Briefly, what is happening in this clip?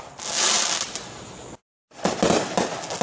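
Aerial fireworks going off.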